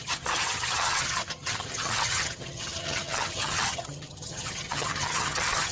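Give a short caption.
Handfuls of wet, gritty cement crumble poured and dropped into a tub of water, the grit trickling and splashing into the water in repeated pours with brief pauses between.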